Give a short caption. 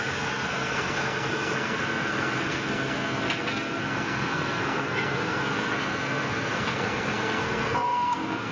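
Diesel engine of a farm tractor working hard under steady load as it hauls a pulling sled down the track.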